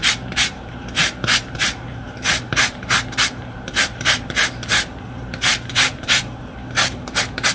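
Lemon being zested on a rasp grater: quick scraping strokes, about three a second, in short runs with brief pauses between them.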